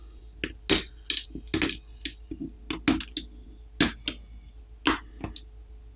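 Small, irregular clicks and taps of a plastic pry tool on a Samsung Galaxy S21 FE's main board, as flex-cable connectors are popped off their sockets.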